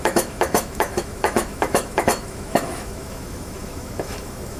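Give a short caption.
Chef's knife chopping black truffle on a cutting board.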